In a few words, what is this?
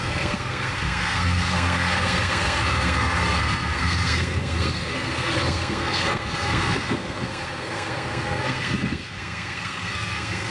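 turboprop aircraft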